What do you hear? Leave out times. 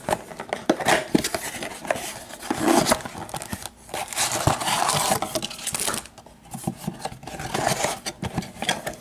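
Hands opening a cardboard trading-card box and pulling out foil-wrapped card packs: irregular crinkling, rustling and light taps.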